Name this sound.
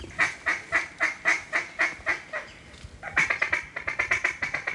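duck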